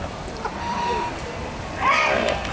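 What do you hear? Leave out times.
Geese and ducks calling in an aviary.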